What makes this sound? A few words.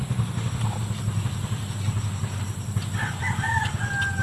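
rooster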